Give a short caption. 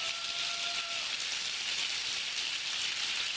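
Audience applauding steadily, a dense even clapping.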